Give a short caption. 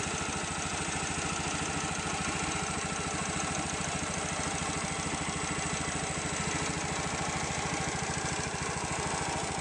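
1934 Stover MV-5 two-cylinder engine running steadily with a rapid, even firing beat.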